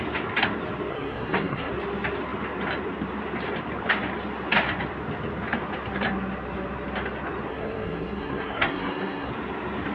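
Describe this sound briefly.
Excavator's diesel engine running steadily, with sharp clanks and knocks at irregular intervals, several in quick clusters, as the bucket and boom work and scrape wet soil in the canal bed.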